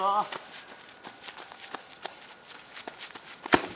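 Running footsteps crunching on gravelly dirt as a player runs up to a soccer ball, ending in one sharp, loud kick of the ball near the end.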